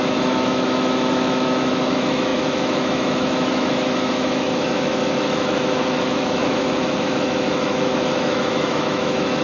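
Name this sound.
machine hum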